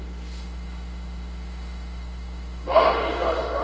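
Steady electrical mains hum through a pause with no other sound; about three seconds in, a man's voice begins speaking.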